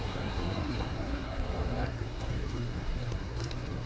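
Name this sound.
background noise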